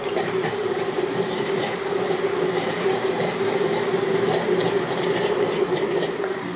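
Countertop blender running steadily, puréeing cooked beans and broth with cream into a smooth soup. The motor is switched off near the end and the sound drops away.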